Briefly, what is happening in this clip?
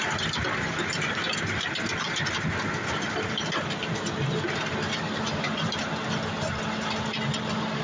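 Rubble Master RM 80GO mobile impact crusher running and crushing stone. A steady machine hum runs underneath, with many sharp clattering knocks of rock striking steel as material passes through the crusher and off the conveyor.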